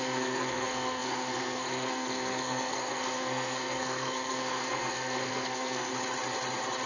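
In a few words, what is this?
blender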